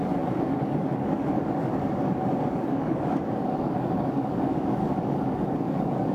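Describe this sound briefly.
Airliner cabin noise in flight: a loud, steady rush of jet engines and airflow.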